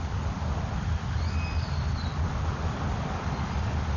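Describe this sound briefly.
Outdoor park ambience.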